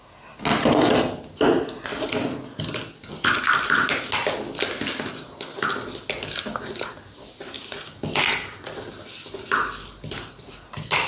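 Metal spoon stirring and scraping a damp mix of black powder and cornflour in a small plastic bowl, in irregular scrapes and clicks that start about half a second in with a louder knock. It is the fuel being mixed with a little water into a damp paste for a homemade rocket motor.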